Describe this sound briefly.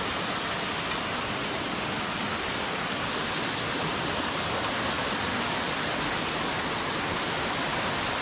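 Small rocky forest stream rushing and cascading over boulders: a steady rush of water.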